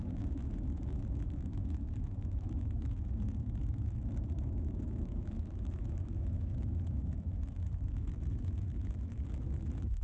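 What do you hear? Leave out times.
Steady rain falling, heard under a loud, deep rumble of wind buffeting the microphone.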